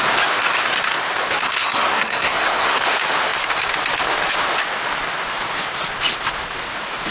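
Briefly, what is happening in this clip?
Heavy rain falling on a tent canopy, a steady hiss, with scattered sharp clicks and knocks from gear being handled.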